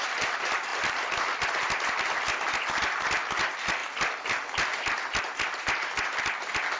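Audience applauding: a dense, steady round of many hands clapping.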